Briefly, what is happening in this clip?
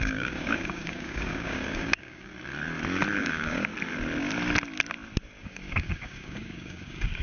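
Onboard sound of a motocross bike racing: the engine revs up and falls back over and over through gear changes, and the throttle is shut off briefly several times. Knocks and rattles from the bike over the rough track run under it.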